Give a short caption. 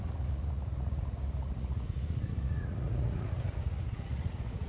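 Motorcycle engine running steadily on the move, with wind and road noise rushing over the microphone.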